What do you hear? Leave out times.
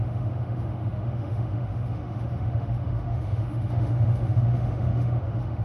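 Floured chicken cutlets sizzling as they pan-fry in oil and butter in a frying pan.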